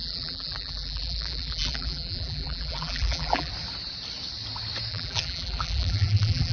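Steady high-pitched drone of insects, with a low rumble underneath that grows louder near the end and scattered faint ticks and soft water sounds.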